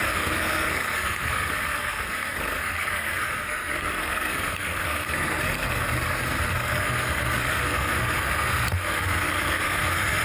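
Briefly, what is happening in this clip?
Go-kart engine heard onboard, its pitch climbing as it accelerates along the straights and dropping back when it slows for the corners, several times over. A steady rush of wind noise sits underneath.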